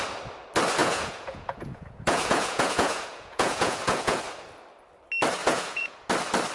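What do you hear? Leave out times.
Practical-shooting handgun fire: a string of rapid shots in about six quick bursts of several shots each, with short pauses between bursts as the shooter moves between shooting positions. Each shot is sharp and echoes off the earth berm.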